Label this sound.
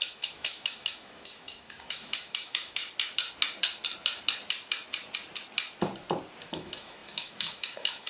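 fork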